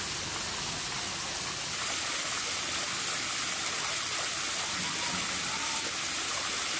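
Steady hiss of spraying water, a little brighter about one and a half seconds in and dropping in level near the end.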